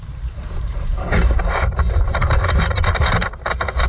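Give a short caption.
Boat under way at trolling speed: a steady low engine rumble and water rushing along the hull, with wind buffeting the microphone.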